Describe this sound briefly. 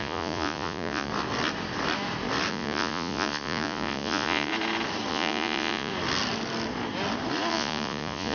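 Several 250 motocross bikes revving hard, their overlapping engine notes climbing and dropping as they accelerate and shift gears, with the nearest bike's engine the loudest.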